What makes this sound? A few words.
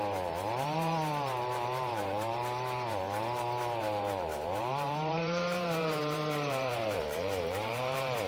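chainsaw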